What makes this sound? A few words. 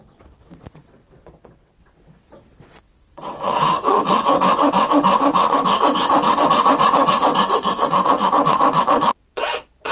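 file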